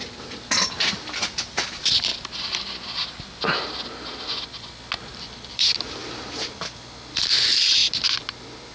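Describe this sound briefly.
1989 Hunter Custom Home 42-inch ceiling fan spinning up on low speed, its motor a faint steady hum. Irregular clusters of light clicks and rustles sit over it.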